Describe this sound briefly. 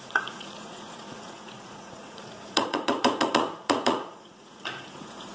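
Frying in a steel kadai: a low, steady sizzle.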